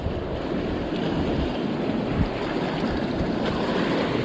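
Steady rush of choppy river water below a dam, washing against a rocky bank.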